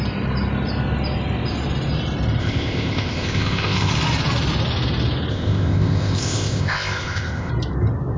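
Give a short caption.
Steady road and engine noise inside a moving car's cabin.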